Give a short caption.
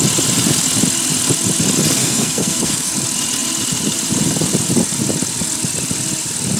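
Flexwing microlight trike's engine and pusher propeller running steadily under heavy wind rush on the microphone as the aircraft descends to land.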